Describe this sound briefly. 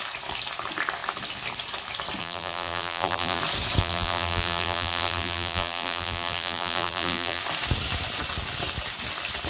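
Pieces of pointed gourd sizzling in hot oil in a wok.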